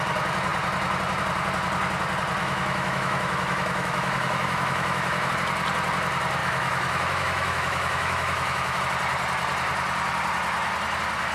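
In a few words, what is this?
motorcycle engine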